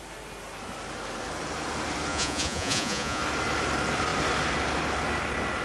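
A car driving up on a wet road, its engine and tyre hiss growing steadily louder as it approaches.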